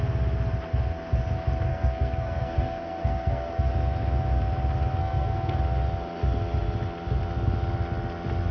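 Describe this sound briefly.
Hangkai 6 hp outboard on an inflatable dinghy running at speed up on plane.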